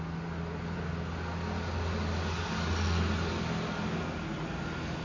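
Low, steady engine hum of a motor vehicle that swells louder about three seconds in and then eases off.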